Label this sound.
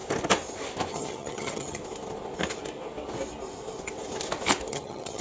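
metal parts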